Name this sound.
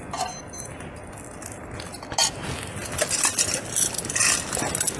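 clinking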